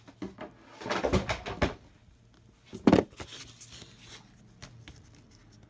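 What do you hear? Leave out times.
Handling noises of objects being moved and set down on a table.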